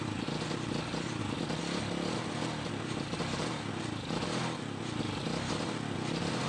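Honda Supra X four-stroke single-cylinder engine running steadily through its exhaust, the leaking muffler just welded and declared fixed.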